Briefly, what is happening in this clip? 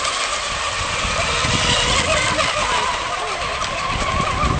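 Two radio-controlled racing hydroplanes running flat out around the course: a steady, wavering high whine over a hiss of spray.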